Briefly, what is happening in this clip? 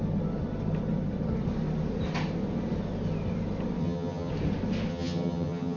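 Large aluminium cooking pots and their lids clanking and knocking now and then as they are set down and moved on the stove, over a steady kitchen hum from the burners and extractor hood.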